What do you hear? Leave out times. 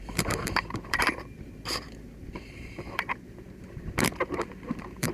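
Sharp clicks and knocks of a firefighter's gear and equipment being handled, about eight of them, several in quick pairs.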